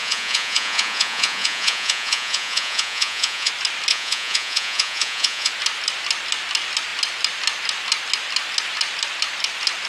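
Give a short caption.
Mechanical wind-up kitchen timer ticking steadily as it counts down.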